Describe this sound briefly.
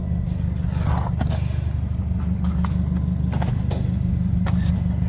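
Steady low drone of an engine or machine running nearby, with a few faint clicks and knocks over it.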